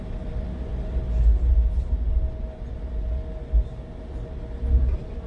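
Cabin noise inside an Embraer 175 airliner taxiing: a steady hum from its CF34 jet engines over a heavy low rumble, with a few brief low thumps. The engine tone shifts slightly near the end.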